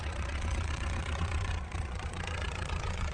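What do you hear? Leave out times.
Massey Ferguson 185 tractor's four-cylinder diesel engine.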